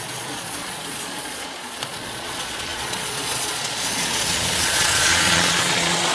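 Model train, a small Conrail diesel locomotive pulling boxcars, running on plastic roadbed track: its electric motor whirs and the wheels rumble and clatter, getting louder as it comes round the curve and passes close by about five seconds in. One sharp click about two seconds in.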